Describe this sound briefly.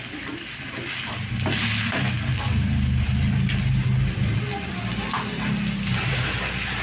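Ground spice paste sizzling as it fries in oil in a wok, stirred with a metal spatula that scrapes and clicks against the pan.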